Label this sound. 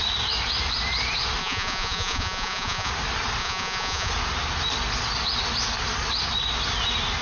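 rain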